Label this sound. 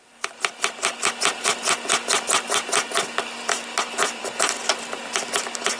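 knife chopping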